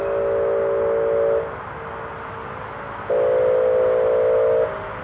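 Whelen WPS 2810 outdoor tornado warning siren sounding its steady alert tone, a chord of several unchanging pitches. It swells louder twice, for about a second and a half each time, as the rotating speaker head turns toward the listener, and falls back to a fainter single tone in between.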